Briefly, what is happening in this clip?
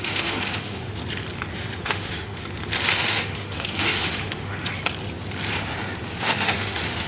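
Hands crumbling dry lumps of reused cement and letting the powder pour onto a plastic sheet.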